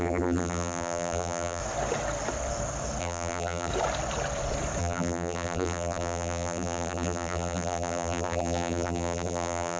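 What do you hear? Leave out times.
Lion feeding on a hippo carcass.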